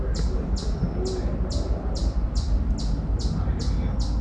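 A bird chirping steadily in the yard trees: short high chirps repeated evenly about twice a second, over a low rumble of wind on the microphone.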